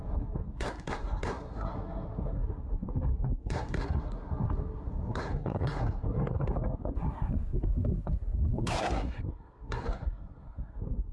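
Hunting guns firing a rapid, irregular volley of about eight sharp shots, roughly a second apart, at a running wild boar.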